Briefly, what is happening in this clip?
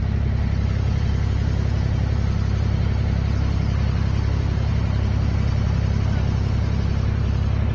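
A vehicle's engine running with a steady low drone, without speeding up or slowing down.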